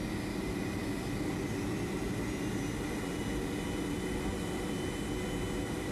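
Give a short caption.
Boeing 757-300 jet engines at low taxi power, heard inside the cabin over the wing: a steady rumble with a steady high whine.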